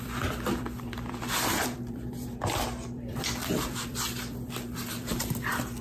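Cardboard gift box being opened and its white foam insert slid out and handled: scattered rustles and scrapes with light clicks, and a sharper knock a little under three seconds in.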